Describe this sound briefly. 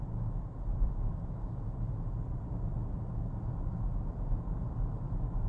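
Steady low rumble of a car being driven: road and engine noise that holds level throughout, with no sharp events.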